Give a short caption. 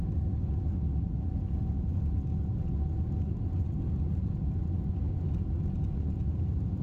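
Boeing 747-8i's four GEnx engines at takeoff power during the takeoff roll, heard inside the cabin: a deep, steady rumble with a thin steady whine above it.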